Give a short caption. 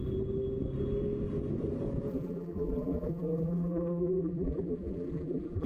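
Motorcycle engines running under way in traffic, heard from the rider's seat over road and wind noise.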